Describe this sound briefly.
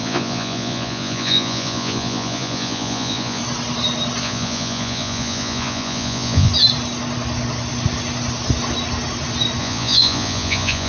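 A vehicle engine idling with a steady hum.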